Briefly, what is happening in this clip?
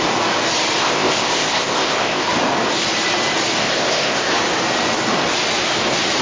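100-layer hot press and its hydraulic loading mechanism running: a loud, steady mechanical noise with faint steady whines underneath.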